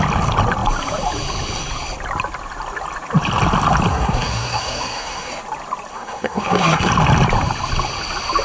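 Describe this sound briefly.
Scuba regulator breathing heard underwater through the camera housing.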